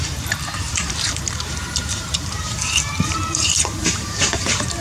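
Baby macaque chewing and biting watermelon: scattered short wet clicks, the sharpest about a second in.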